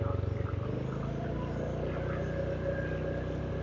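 Motorcycle engine running steadily at cruising speed, a faint low hum.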